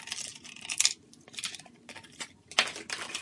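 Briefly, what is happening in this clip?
Irregular clicks, knocks and scrapes of plastic slime tubs handled against a plastic bowl, with squelches of slime being squeezed out by hand.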